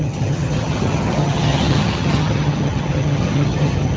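Tram running along its track, heard from inside the car: a steady low rumble of wheels and motor, with a brief hiss about two seconds in.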